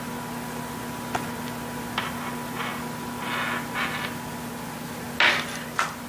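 Handling noise from white plastic USB charging cables and their connectors: soft rustling, then two sharp clicks about half a second apart, over a steady electrical hum.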